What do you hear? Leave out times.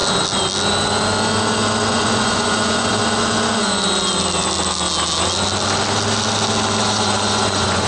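A camera drone's electric motors and propellers humming in several pitches that shift up and down as it manoeuvres.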